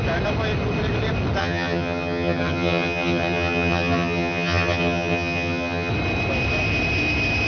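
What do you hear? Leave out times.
Steady, loud low rumble of a locomotive standing and running.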